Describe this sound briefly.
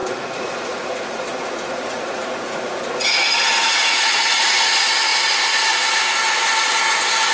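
A 10-inch Rockwell/Delta bandsaw converted for metal, fitted with a metal-cutting blade and a slower-speed pulley, running steadily.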